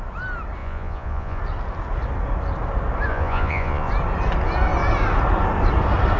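Twin-engine jet airliner's engines at takeoff thrust as it lifts off and climbs: a low, rumbling jet roar that grows steadily louder. Short bird chirps sound over it.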